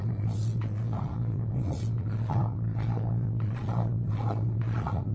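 A steady low hum with irregular soft rubbing and scraping as a sewer inspection camera's push cable is fed down a drain line.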